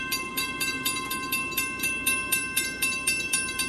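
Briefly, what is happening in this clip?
Railroad crossing bell ringing with steady, even strikes as the crossing signals are active.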